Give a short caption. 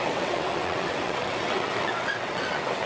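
Container flat wagons of a long freight train rolling past at close range, with steady wheel-on-rail noise and clickety-clack over the rail joints.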